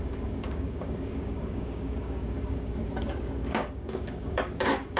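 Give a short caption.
Steady low hum.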